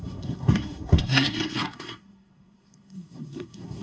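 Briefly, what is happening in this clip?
A knife sawing back and forth through a rare-cooked beef steak, with rasping strokes.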